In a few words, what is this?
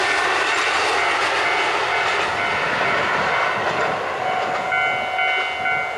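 crossing bell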